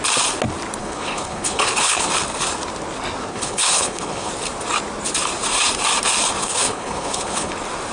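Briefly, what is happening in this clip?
Snow shovel digging into hard snow around a bicycle stuck in a drift: irregular crunching and scraping strokes with short pauses between them.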